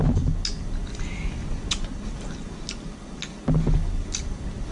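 Close-miked chewing of seafood boil: wet mouth and lip-smacking sounds with scattered sharp clicks, over a low rumble.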